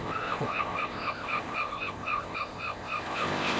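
Surf washing on a beach, swelling louder as a wave comes in about three seconds in, with a bird calling in a rapid series of short chirps, about four a second.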